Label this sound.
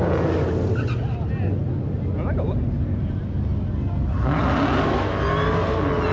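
car engine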